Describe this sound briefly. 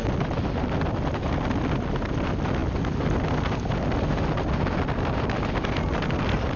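Steady wind rush on the microphone over the engine and water noise of a 26-foot Cheetah Wildcat powerboat running at about 40 mph.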